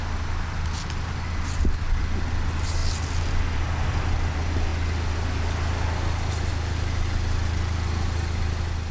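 Pontiac Solstice GXP's turbocharged 2.0-litre four-cylinder idling steadily, with a single sharp knock about one and a half seconds in.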